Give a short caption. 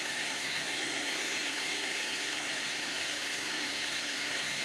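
Cordless drill turning a spot-weld drill bit into the tack weld on the exhaust baffle's retaining bolt, cutting the weld so the baffle can come out.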